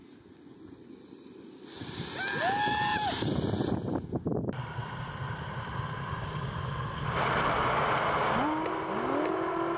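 Flower pot firework (anar) gushing a fountain of sparks with a loud rushing hiss, which grows louder about two-thirds of the way in. Long drawn-out calls that rise, hold and fall sound over it twice.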